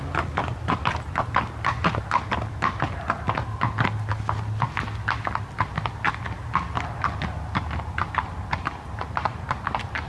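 Hoofbeats of a Tennessee Walking Horse moving along a dirt lane: a steady, even clip-clop of about three to four strikes a second, growing fainter as the horse moves away.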